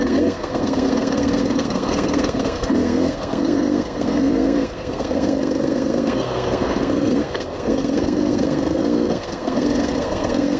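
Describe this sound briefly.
KTM enduro dirt bike engine revving hard and constantly changing pitch as it is ridden over rough trail.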